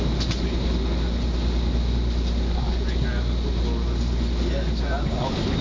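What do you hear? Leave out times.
Class 185 diesel multiple unit heard from inside the carriage while under way: a steady low engine drone over wheel and track rumble.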